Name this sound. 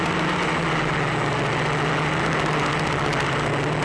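drone motor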